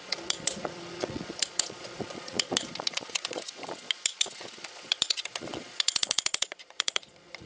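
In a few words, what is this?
chisel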